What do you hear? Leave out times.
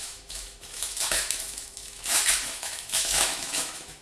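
Foil wrapper of a Panini Majestic football card pack crinkling in the hands as it is worked open, in a series of short rustling bursts.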